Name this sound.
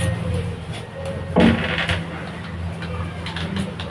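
toy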